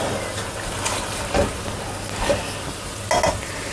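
Spatula stirring chicken and dry spice powders through a frying onion-tomato masala in a stainless steel pot, with soft scraping over a faint sizzle. A sharp double knock about three seconds in.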